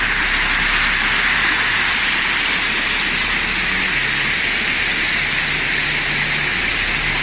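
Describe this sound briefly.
Small mountain creek rushing over rocks: a steady hiss of running water, with a low steady hum beneath it.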